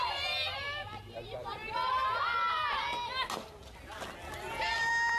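High voices yelling and chanting on a softball field, with one sharp crack of a bat hitting the softball about three seconds in. A long held shout follows near the end as the ball is put in play.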